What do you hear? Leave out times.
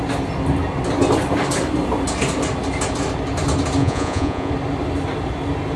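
Passenger coach of a locomotive-hauled sleeper train running, heard from inside.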